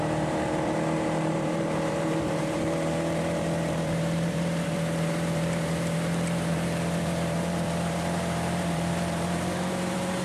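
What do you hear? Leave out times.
A 115-horsepower outboard motor on a 17-foot bay boat pulling away.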